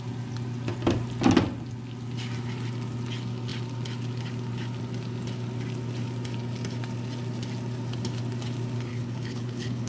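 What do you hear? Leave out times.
Stir-fry of egg, onion, chicken and broccoli sizzling in a nonstick frying pan, stirred with wooden chopsticks that click and scrape against the pan.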